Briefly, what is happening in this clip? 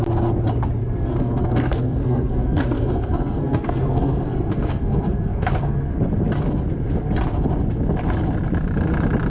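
Wiegand alpine coaster sled running down its twin steel tube rails: a loud, steady rolling rumble with frequent clicks and rattles from the wheels and sled.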